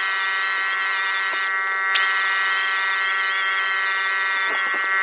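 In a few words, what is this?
power tool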